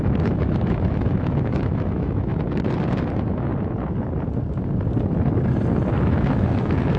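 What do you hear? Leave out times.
Wind buffeting the microphone of a paramotor in flight, over the steady drone of the paramotor's engine. The wind noise swells and eases but never stops.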